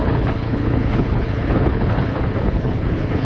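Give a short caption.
KTM 690 Enduro's single-cylinder engine running steadily while the bike rides along, mixed with wind and road noise.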